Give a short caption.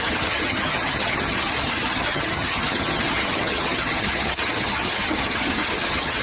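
Steady rush of running water pouring into a shallow pool.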